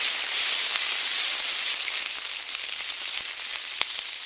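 Tantuni meat frying in a hot pan: a steady sizzle that eases slightly, with faint crackles and one sharper click about three and a half seconds in.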